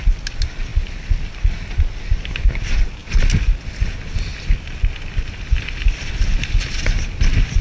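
Mountain bike ridden fast down a dirt singletrack: tyres rumbling over the trail and the bike rattling, with irregular low thumps, a few sharp clicks, and the heaviest thump about three and a half seconds in.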